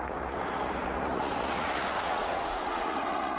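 A car passing by on the road: tyre and engine noise swelling to its loudest about halfway, then fading away with a falling pitch.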